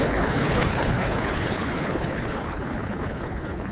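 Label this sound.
RC plane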